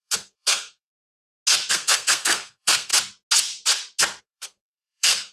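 Quick, sharp wiping strokes on the metal lid of a CPU as old thermal paste is rubbed off. About twenty short strokes come irregularly, bunched fastest in the middle.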